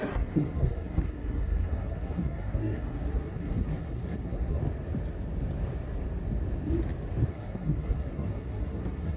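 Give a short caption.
Hurricane-force wind buffeting the microphone in a steady low rumble, with storm-surge waves washing and breaking over a flooded road.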